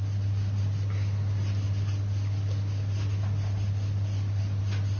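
Graphite pencil scratching on drawing paper in many short strokes as a small rhombus is sketched, over a steady low hum.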